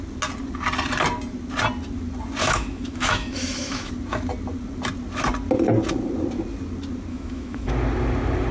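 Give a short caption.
Kitchen handling sounds: a run of sharp clicks and knocks from an air fryer basket and frozen hash brown patties being laid in it, over a steady low hum.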